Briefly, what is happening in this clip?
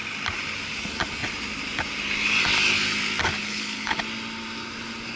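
Muffled road traffic heard while cycling beside a busy street, with cars swelling past several times, and frequent sharp knocks and rattles. The sound is dulled by the action camera's waterproof housing.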